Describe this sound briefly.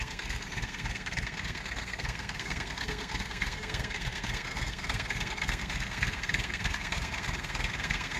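Diesel engine of a pick-and-carry mobile crane running steadily, a low, rapid throbbing.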